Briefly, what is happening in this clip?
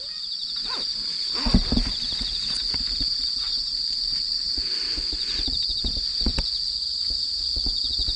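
Insects chirring steadily at one high pitch, over irregular soft thumps and rustles of cats moving among twigs, roots and dry leaves.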